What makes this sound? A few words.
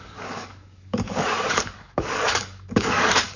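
burnisher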